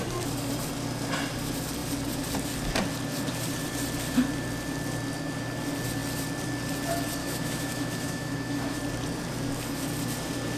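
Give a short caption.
Steady hiss and low hum of a street-food stall's cooking area, with a few light clinks.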